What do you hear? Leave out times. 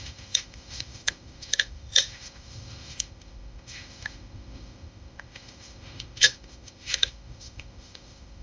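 Pawls of a vintage Billings Vitalloy S-1410 half-inch-drive ratchet clicking over the teeth of its gear as the drive square is turned by hand in the open head, showing the gear engaging the pawls. The clicks come in short quick runs with pauses between them.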